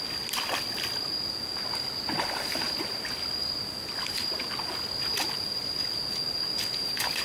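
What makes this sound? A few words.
fish splash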